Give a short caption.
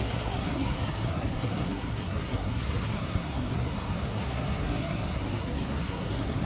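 A ship discharging a waterfall-like cascade of sand and water from a tall pipe over its bow into the sea: a steady, heavy rumble under a rushing, splashing sound that holds even throughout.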